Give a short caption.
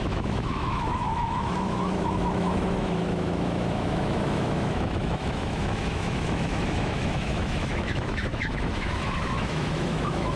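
Racing engine heard continuously up close, its pitch rising and falling with throttle through the corners of a lap.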